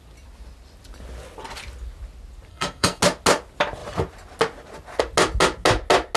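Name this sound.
hammer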